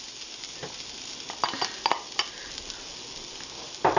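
Grated coconut sizzling steadily in hot oil in a frying pan, with a few sharp clatters against the pan about two seconds in and a louder one near the end.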